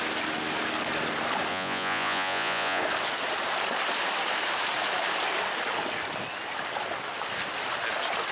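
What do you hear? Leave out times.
Wind and choppy water rushing past a moving boat, with a faint engine hum at times.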